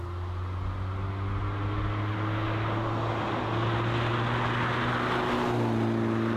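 Engine of a Hillman Imp fitted with a rear-mounted 1.9-litre Volvo 16-valve turbo four-cylinder, running steadily while the car drives, its pitch creeping slightly upward. It gets louder about three and a half seconds in.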